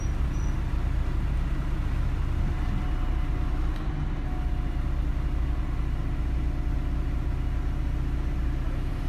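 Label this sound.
bus engine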